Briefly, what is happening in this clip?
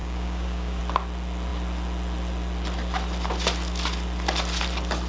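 Rolled diamond painting canvas with its clear plastic cover film being unrolled and pressed flat by hand on a table.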